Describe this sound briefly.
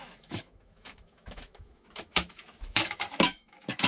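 Knocks and clinks of dishes and a plastic drainer rack being handled in a wooden cupboard.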